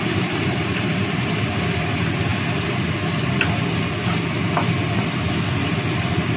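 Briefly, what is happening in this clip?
Wooden spatula stirring spice paste in a nonstick wok.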